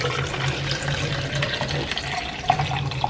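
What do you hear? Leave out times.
Water pouring from a plastic pitcher into a plastic shaker bottle, a steady splashing stream.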